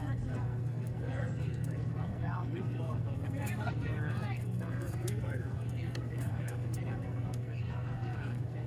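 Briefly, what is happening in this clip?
Background chatter of spectators' voices over a steady low hum, with scattered sharp knocks from rattan weapons striking shields and armour in heavy armoured combat.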